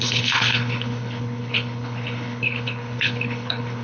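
A bite into a lettuce-wrapped burger about half a second in, then close-up wet chewing with a few small sharp mouth clicks. A steady low hum runs underneath.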